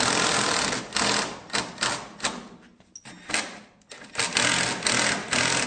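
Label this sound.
drill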